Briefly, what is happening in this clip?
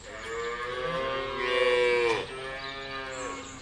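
Cattle mooing: about six long, drawn-out moos one after another.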